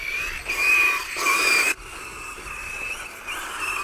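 Brushless motor of an XLF F11A 1/10 off-road RC car whining, its high pitch wavering with the throttle. It is louder and rougher for about a second near the start, breaks off sharply about two seconds in, then carries on more faintly.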